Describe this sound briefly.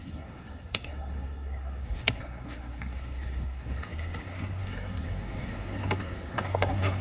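Hoof nippers snipping a horse's hoof wall during a trim.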